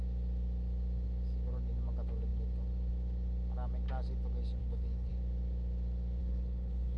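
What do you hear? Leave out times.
A steady, unchanging low engine or motor drone, with voices speaking now and then over it.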